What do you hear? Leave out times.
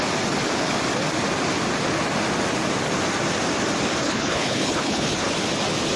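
Steady rush of flowing water, running down a wooden channel and splashing among rocks.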